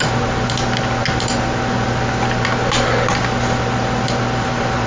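Scattered light clicks of a computer mouse, about a dozen over four seconds, as frame members are picked and the view is turned, over a faint steady electrical hum.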